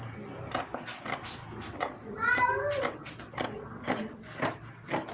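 Scissors snipping through knit fabric on a wooden table, a steady run of short snips about two to three a second. About two and a half seconds in, a short high wavering cry.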